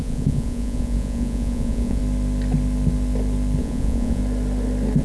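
Steady electrical mains hum through a microphone and sound-system chain, with a few faint soft clicks.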